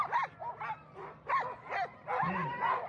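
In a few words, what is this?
dog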